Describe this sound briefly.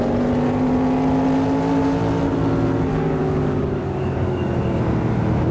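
McLaren M1B's V8 engine heard from the cockpit at racing speed, its pitch climbing under acceleration and dropping back several times with braking and gear changes.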